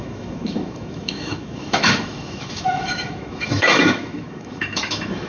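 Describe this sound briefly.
A spoon knocking and scraping against a bowl several times while eating.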